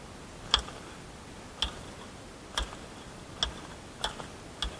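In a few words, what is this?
knock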